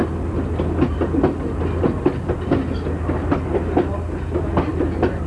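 Passenger car of a moving train rolling over jointed track, its wheels clicking and knocking irregularly several times a second over a steady low rumble.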